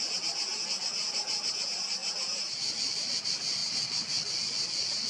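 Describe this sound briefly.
Steady, high-pitched shrilling chorus of insects.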